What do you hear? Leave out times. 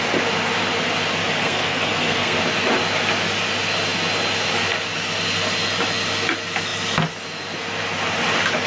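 A Numatic Hetty HET160 bagged cylinder vacuum cleaner running steadily, a constant motor whine with a rushing suction hiss. A few sharp knocks come through as the machine and its hose are handled, and the sound briefly dips after some of them.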